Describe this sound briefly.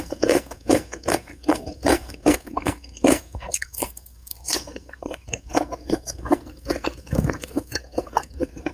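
A person chewing crunchy food close to the microphone.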